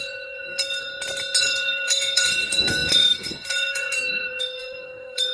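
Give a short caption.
A Korean temple wind bell (punggyeong) clanging again and again as gusty wind swings its clapper, its ring carrying on between strikes, over the rush of strong wind gusts.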